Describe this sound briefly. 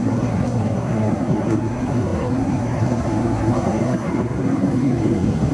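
Steady roar of a Boeing 767-300's jet engines and rushing air, heard inside the passenger cabin in flight.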